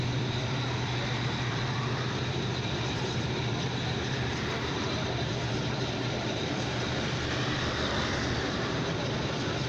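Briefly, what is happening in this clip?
Passenger train running along the line, heard from inside the carriage: a steady, unbroken running noise with a constant low hum beneath it.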